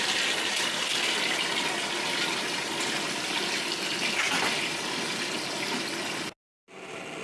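Kitchen tap running into a stainless steel cooking pot, filling it with water, with a few light knocks of the pot. Near the end the sound cuts off abruptly and comes back as a quieter steady hiss.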